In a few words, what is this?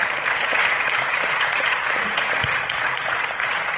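audience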